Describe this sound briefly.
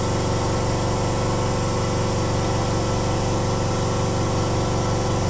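Compressed air hissing steadily through a pneumatic venturi vacuum brake bleeder as it draws brake fluid through the lines.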